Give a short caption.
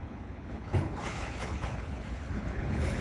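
Toyohashi Railway 3500-series tram pulling away from the stop.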